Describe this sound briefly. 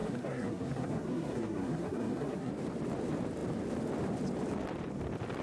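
Wind buffeting the microphone in a steady, rough rush, with water noise from a boat on open water underneath.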